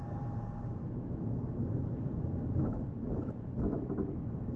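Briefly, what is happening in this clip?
Road noise inside a van's cab as it drives slowly: a steady low rumble.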